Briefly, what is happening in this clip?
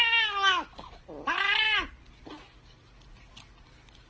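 A cat meowing.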